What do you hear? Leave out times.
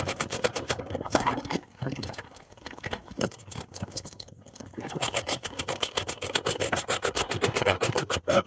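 Ratchet load binder being cranked on a trailer tie-down chain: fast, even clicking from the ratchet, with chain links clinking and rattling against the steel deck. The clicking stops for short pauses a few times.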